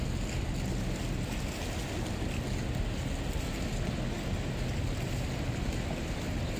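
Steady outdoor noise of wind on the microphone and water along the shore, with a faint low hum underneath.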